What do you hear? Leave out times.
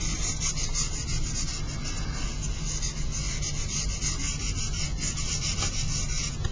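Stick of vine charcoal scratching across drawing paper in many quick, short strokes, making a steady dry rasping.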